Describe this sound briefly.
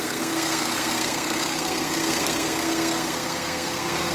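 GeoTech PCS 150L chipper shredder's 15 hp Loncin single-cylinder four-stroke petrol engine running steadily at working speed while branches are fed into the hopper and chipped. Its tone shifts a few times as the load changes.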